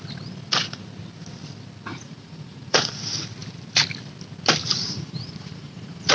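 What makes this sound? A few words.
hoe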